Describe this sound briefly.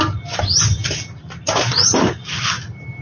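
Cloth being shaken out and flapped while laundry is hung on a drying rack: several quick swishes.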